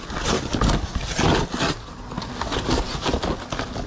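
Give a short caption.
Handling noise.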